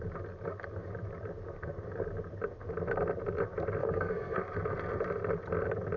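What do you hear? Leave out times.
Kuschall K-series manual wheelchair with a FreeWheel front wheel rolling over rough asphalt: a steady rumble of tyres on the road with a constant rattle of the frame.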